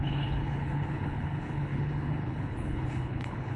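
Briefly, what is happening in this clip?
Steady low background hum.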